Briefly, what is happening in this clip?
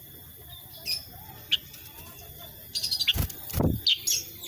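Black-headed bulbul (kutilang sutra) singing: scattered sharp chirps and quick rattling runs of notes.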